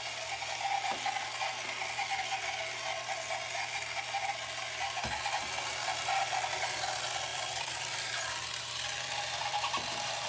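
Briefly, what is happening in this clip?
A 1968 Ideal Motorific Boaterific Outboard Avenger toy boat motor running: a steady mechanical whirring buzz, with a few light knocks.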